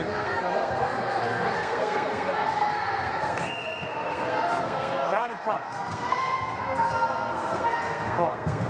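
Spectators' voices chattering in a large echoing gym, with the thuds of a volleyball being hit during play. A short steady referee's whistle blast sounds about three and a half seconds in.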